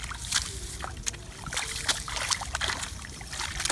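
Hands groping and stirring in shallow muddy water: irregular small splashes and sloshes, over a steady low rumble.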